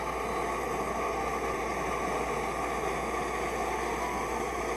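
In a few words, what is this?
alcohol stove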